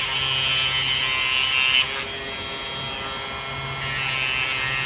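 Handheld rotary tool running with a small wire wheel brushing the side of a brass HO scale model locomotive wheel to scrub off tarnish. There is a steady motor whine under a scratchy brushing hiss that eases off about two seconds in and picks up again about four seconds in.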